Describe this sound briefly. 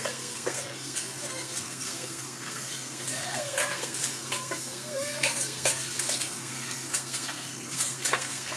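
Dishes and cutlery clattering in many separate clinks.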